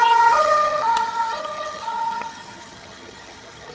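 Police car siren passing close by, switching from a rapid warble to a two-tone hi-lo pattern that alternates about twice a second, fading quickly as the car moves away.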